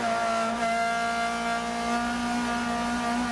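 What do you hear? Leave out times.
Engine of a 2-litre touring race car heard from inside the cockpit, running hard under load.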